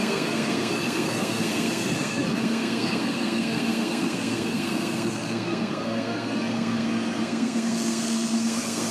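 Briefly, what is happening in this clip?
Hankyu electric train running slowly past the platform close by: a continuous rumble with a steady low hum and regular clicks of the wheels over rail joints.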